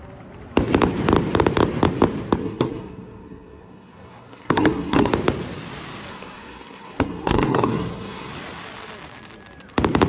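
Fireworks display: aerial shells bursting in four quick volleys of sharp bangs, about a second in, around five seconds, around seven and a half seconds and near the end. A crackling fizz of the gold stars carries on between the volleys.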